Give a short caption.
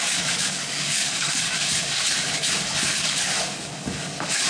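Hands working floured rye sourdough dough on a countertop and turning it into a cloth-lined proofing basket.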